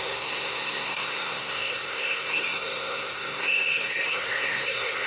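Corded angle grinder with a wire cup brush running against steel, stripping paint off the weld areas of an axle housing and truss. It makes a steady motor whine over a rasping hiss.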